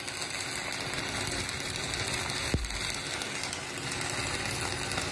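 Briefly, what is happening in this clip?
Stick welding arc on a steel pipe branch joint, crackling steadily as the cap pass is run.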